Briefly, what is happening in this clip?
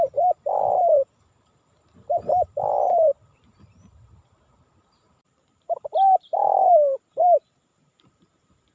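Spotted dove (tekukur) cooing: a phrase of three or four cooing notes.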